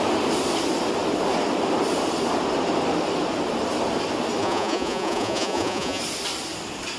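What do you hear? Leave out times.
Automatic bucket filling and capping line running.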